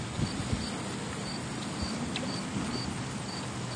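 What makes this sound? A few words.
insect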